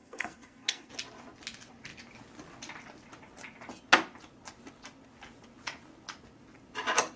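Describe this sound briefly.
A person eating carbonara buldak fried noodles with chopsticks.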